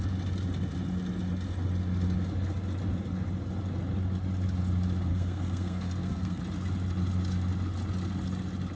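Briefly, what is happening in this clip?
Rice combine harvester's engine running steadily at working speed, a continuous low drone with a constant mechanical rush over it.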